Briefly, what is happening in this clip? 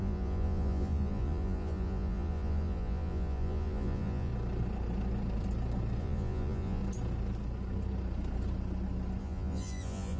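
4BT Cummins four-cylinder turbo-diesel in a Ford F-150 running steadily at low speed under light load, heard from inside the cab.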